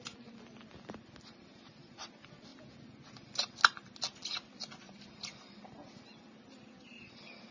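Puppies suckling at the mother dog's teats: small smacking clicks, a few scattered ones and then a quick cluster of them about three and a half seconds in, over a faint low hum.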